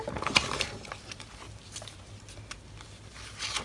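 Journal pages of paper and card being handled and turned: a few soft, brief rustles and taps about half a second in and again near the end, quiet in between.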